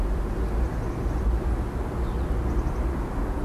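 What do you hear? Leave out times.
Steady low outdoor rumble with a few faint, short high chirps in small groups.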